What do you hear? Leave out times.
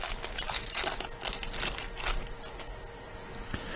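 Foil trading-card pack wrapper being torn open and crinkled by gloved hands.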